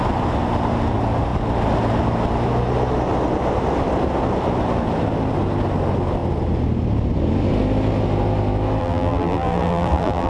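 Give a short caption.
Motorcycle V-twin engine ridden hard through bends, its note repeatedly rising and falling as the throttle opens and closes.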